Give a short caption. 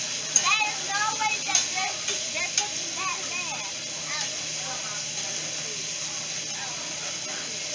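Meat, seafood and vegetables sizzling on a hibachi steel flat-top griddle, a steady hiss, under bursts of diners' chatter, which are the loudest sounds.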